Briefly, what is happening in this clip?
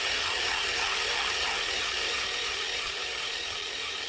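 Cordless reciprocating saw running steadily as its blade cuts through a whole raw beef leg, skin and bone.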